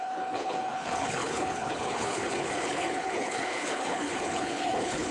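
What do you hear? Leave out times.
Japanese level-crossing warning bell ringing in a steady repeating pattern.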